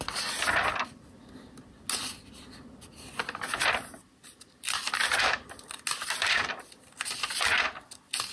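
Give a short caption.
Pages of a thick bound volume of old paper being turned by hand: a series of paper rustles and swishes, some quick and sharp, a few longer and slower, with short pauses between turns.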